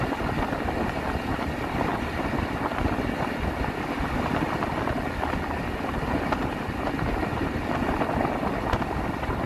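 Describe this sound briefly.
Steady noise of a vehicle on the move, engine and tyres on the road, with wind buffeting the microphone and a constant scatter of small rattles.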